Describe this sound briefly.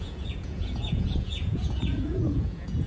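A small bird chirping in a quick run of short, downward-sliding calls, about eight of them, over a steady low rumble.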